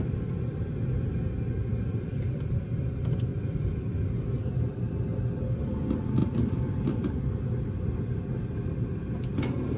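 Ruud gas furnace running just after ignition: a steady low rumble from the lit burners and the inducer fan. Several sharp clicks come as the front panel is handled. Near the end the rumble grows fuller as the burner compartment is opened.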